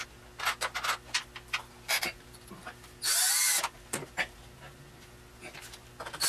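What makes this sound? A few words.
drill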